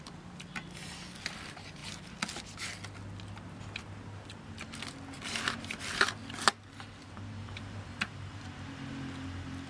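A knife scraping and clicking against a stainless-steel plate as a big omelette is cut up, with irregular sharp clicks and a cluster of louder scrapes about five and a half seconds in. A low steady hum runs underneath.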